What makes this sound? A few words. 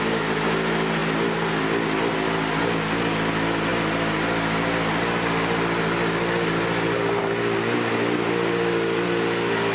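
motorcycle engine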